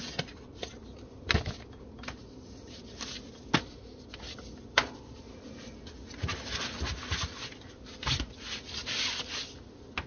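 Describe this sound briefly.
Old paper brochures and letters rustling and sliding as they are handled and laid down on a tabletop.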